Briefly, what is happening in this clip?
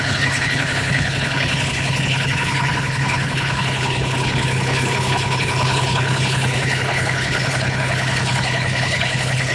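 A Chevrolet 262 cubic-inch (4.3 L) V6 in a 1989 S10 pickup, idling steadily and loudly at a constant engine speed.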